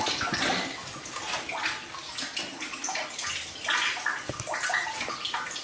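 Blocks of white cheese being lifted out of brine in a plastic tub and set into a plastic container: irregular splashing and dripping of the brine, with light knocks against the plastic.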